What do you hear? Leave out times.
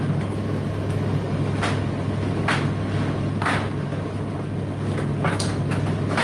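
Indesit IDC8T3 condenser tumble dryer running mid-cycle: a steady low motor and fan hum.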